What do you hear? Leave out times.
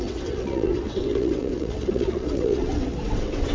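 Domestic pigeons cooing continuously in a low, burbling chorus.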